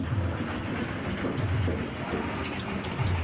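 Small cattle-transport vehicle's engine idling, a low rumble that swells about once a second under a steady wash of noise.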